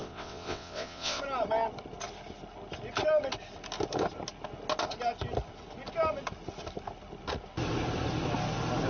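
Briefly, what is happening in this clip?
Brief muffled voices and scattered sharp clicks and knocks in a police vehicle's cab.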